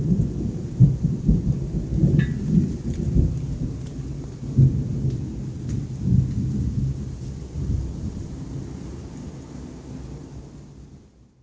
Sound effects > Natural elements and explosions
THUN-Samsung Galaxy Smartphone, CU Thunder, Rumble, Muffled, LFE Nicholas Judy TDC
A muffled lfe thunder rumble.
lfe, muffled, Phone-recording, rumble, thunder